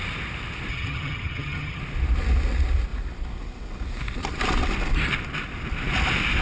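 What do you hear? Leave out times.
Skis or board sliding fast over groomed snow, a continuous hissing scrape, with wind buffeting the microphone in low gusty rumbles.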